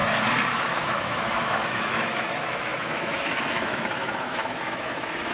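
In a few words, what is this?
helicopter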